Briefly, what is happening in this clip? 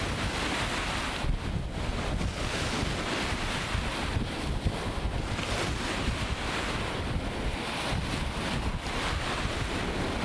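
Wind buffeting the microphone: a loud, steady rushing noise with a gusty low rumble.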